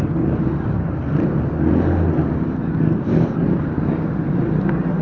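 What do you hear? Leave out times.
Street traffic with a vehicle engine running steadily, and road noise.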